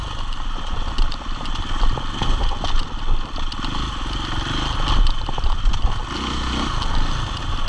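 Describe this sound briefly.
KTM enduro motorcycle engine running under a rising and falling throttle on a rough dirt trail.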